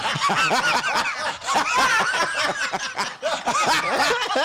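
Men laughing together, several voices overlapping in repeated short bursts of laughter after a joke.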